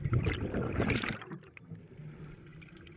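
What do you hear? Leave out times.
Scuba diver breathing through a regulator underwater.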